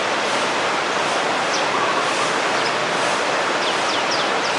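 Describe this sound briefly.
Steady outdoor hiss of ambient noise with scattered faint, high bird chirps.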